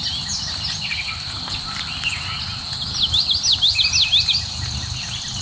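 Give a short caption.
Wild songbirds singing.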